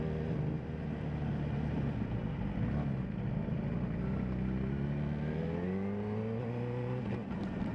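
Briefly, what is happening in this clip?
Suzuki GSX-R750 inline-four engine running under way, its note rising and falling with throttle and gear changes.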